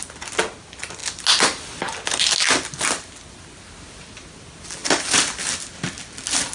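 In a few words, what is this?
packaging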